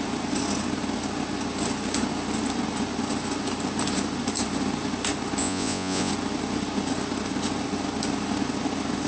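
Scissors snipping envelope paper: faint, scattered short snips, the sharpest few near the middle.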